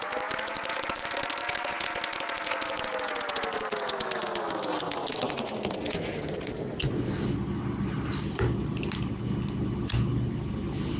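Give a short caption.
Palette knife tapping and smearing through thick paint: a quick, uneven run of small clicks and taps.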